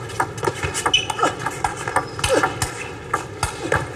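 Table tennis rally: the celluloid ball clicking sharply off the bats and the table in quick, irregular succession.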